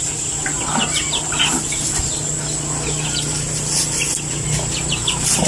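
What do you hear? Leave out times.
Chicks peeping faintly again and again in short high notes, with a few soft crunches from a cow chewing chopped green fodder, over a low steady hum.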